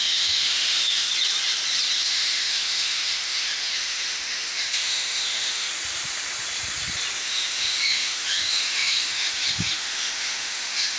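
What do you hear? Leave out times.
Many small birds chirping and twittering together in a dense, continuous chorus that swells and thins.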